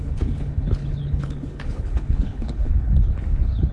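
Footsteps on a rocky dirt trail: irregular knocks of shoes on stones, over a low rumble on the microphone, with a faint steady hum in the first two seconds.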